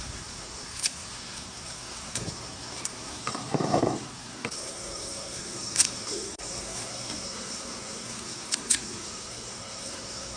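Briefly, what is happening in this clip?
Steady chorus of insects, crickets by their sound.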